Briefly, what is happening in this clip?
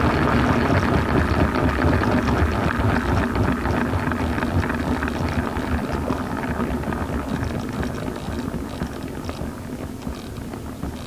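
Align T-Rex nitro RC helicopter, heard from on board, sitting on the ground as its main rotor winds down. The running noise fades steadily over the whole stretch.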